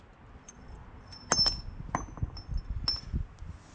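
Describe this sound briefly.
Steel parts and tools being handled during rear-axle removal on a track loader: several separate metal clinks and knocks, some with a short high ring.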